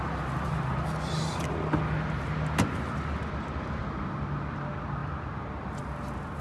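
A car door latch clicks once about two and a half seconds in as the driver's door is opened, over a steady low hum.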